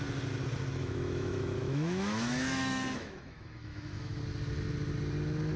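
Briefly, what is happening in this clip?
Snowmobile engine running under throttle while riding through snow.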